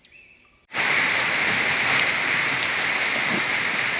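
Typhoon downpour: heavy rain falling as a steady, loud hiss that starts suddenly about a second in.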